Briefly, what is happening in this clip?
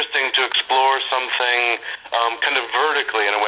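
Continuous speech only: one person talking with a thin, narrow sound, the lows and highs cut off as on a phone or radio line.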